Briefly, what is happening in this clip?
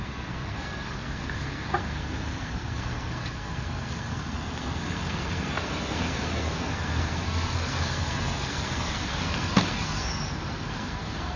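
Road traffic: vehicle engines running steadily at low speed.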